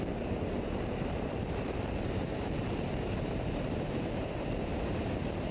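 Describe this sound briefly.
Ferrari F12berlinetta at speed, heard from a camera mounted on the outside of the car.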